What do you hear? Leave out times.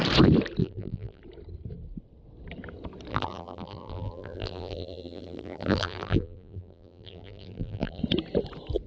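Small sea waves sloshing and gurgling against a camera held at the water surface, going muffled when it dips under, with many irregular sharp splashes and knocks.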